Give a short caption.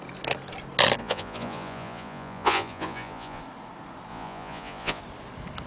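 Irregular clicks and knocks of handling as a hand touches and shifts a brass clock movement lying on its dial.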